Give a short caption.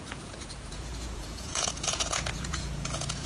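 X-Acto-bladed knife slicing shavings off a laminated plywood propeller blank.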